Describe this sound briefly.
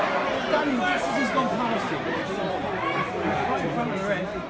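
Many spectators talking among themselves around the microphone: a steady hubbub of overlapping voices.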